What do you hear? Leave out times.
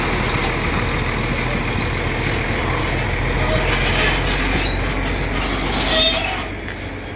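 Heavy truck's diesel engine running steadily as the tractor unit draws a sideloader trailer into place.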